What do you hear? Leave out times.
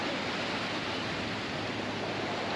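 Steady rush of wind on the microphone mixed with the noise of moving water.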